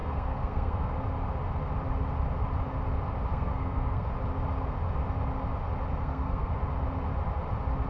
lignite mine, near Mariánské Radčice / Bílina, Tschechien - open pit drone
constant sounds from conveyers and excavators at the open pit, around midnight (Sony PCM D50, Primo EM172)
Bílina, Czechia, 23 September, 00:10